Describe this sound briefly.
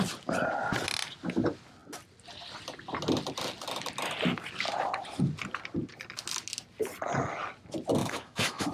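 Irregular knocks, scrapes and clicks of a sea-fishing boat rod being lifted and its reel wound in, the rod bent under the weight of something on the line.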